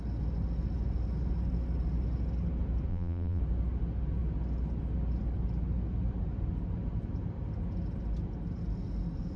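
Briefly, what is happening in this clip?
Inside a car's cabin while driving on snowy roads: steady low engine and tyre rumble.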